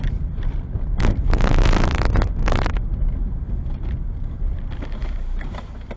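Car interior heard through a dashcam: steady low road and engine rumble with wind noise on the microphone. A louder rough, hissing rush comes between about one and two and a half seconds in.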